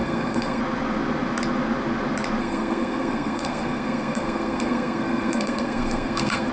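Computer mouse and keyboard clicks over a faint steady hum: single clicks roughly once a second, then a quick run of keystrokes near the end as a dimension is typed in.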